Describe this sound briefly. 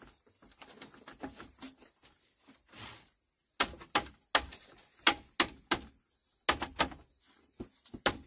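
Irregular sharp knocks and taps, some coming in quick runs of several, over a steady high hiss.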